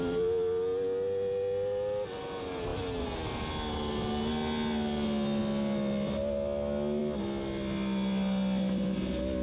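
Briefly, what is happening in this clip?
2015 Yamaha R1's crossplane inline-four engine heard from on board, revving up and falling away again and again as the bike accelerates, changes gear and slows for corners. The pitch climbs in long rises and drops sharply at each gear change.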